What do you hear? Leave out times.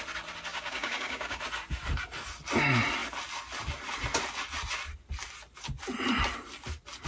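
Rockwell 6S safety razor scraping through soap lather on a head, a run of short, faint strokes.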